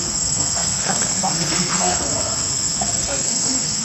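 Steady, high-pitched insect chorus, an unbroken buzzing trill.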